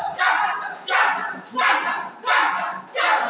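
Voices shouting loud, repeated bursts of prayer, a new shout about every two thirds of a second, in a small echoing room.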